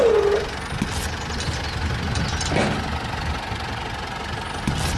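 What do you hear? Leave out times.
A small motor running steadily with a low hum, with scattered clicks and knocks.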